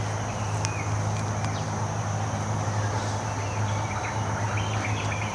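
Wild forest ambience: a steady, high insect drone, with birds chirping in short wavering calls from about halfway in, over a low steady hum.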